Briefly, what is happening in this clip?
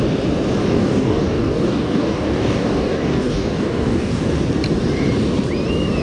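Wind buffeting the microphone over the steady wash of breaking surf, a loud, even rumble with no letup.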